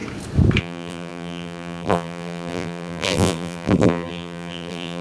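Handling knocks and clicks from a cordless angle grinder fitted with a chainsaw attachment as it is turned over and set down on a wooden table. There are about five sharp knocks, the loudest about four seconds in, and the motor is not running.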